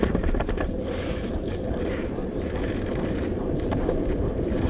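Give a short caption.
Longboard wheels rolling fast over asphalt: a steady gritty rumble that grows slightly louder as the board picks up speed.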